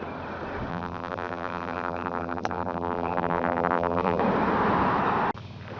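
Steady rushing outdoor noise on a camcorder microphone that slowly grows louder, then cuts off suddenly about five and a half seconds in, leaving quieter footsteps on a dirt path.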